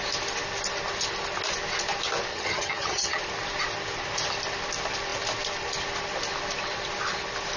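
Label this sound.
clicks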